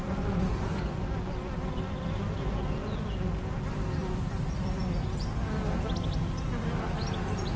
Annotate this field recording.
Entre deux ruches du rucher du jardin vagabond à Aix-les-bains les abeilles sont en pleine collecte et font d'incessants aller retour vers les fleurs, quelques oiseaux dans le bois voisin.